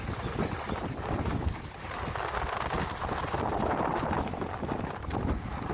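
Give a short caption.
Wind buffeting the microphone of a phone carried on a moving motorbike.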